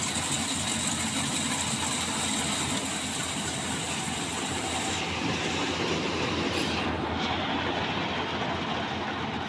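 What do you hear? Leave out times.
Yanmar AW70GV crawler combine harvester running steadily under load as it cuts and threshes rice: a continuous mechanical din of engine, cutter, threshing drum and tracks, with a faint high whine.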